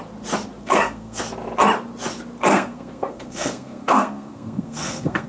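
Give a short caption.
Forceful Ibuki breathing from a karateka: short, explosive inhalations and exhalations with the abdomen and muscles tensed, each a sharp hissing rush of air.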